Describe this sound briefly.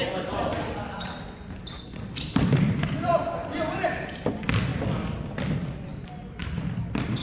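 Futsal ball being kicked and bouncing on a hardwood gym floor, a string of irregular knocks echoing in the large hall, amid players' and spectators' indistinct voices.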